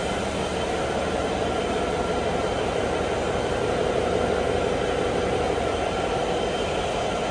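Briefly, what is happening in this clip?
Marine diesel generator set and engine-room machinery running steadily in a yacht's engine room, a constant dense drone with no changes.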